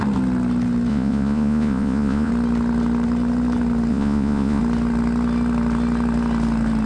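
A car engine revs up and is then held at steady high revs, a loud unchanging exhaust note that sags slightly near the end.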